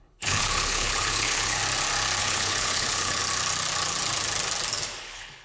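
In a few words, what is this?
impact wrench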